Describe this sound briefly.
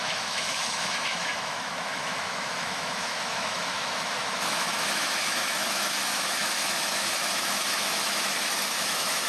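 Claas Lexion 770 combine harvester running while its unloading auger pours maize into a trailer beside a JCB Fastrac tractor.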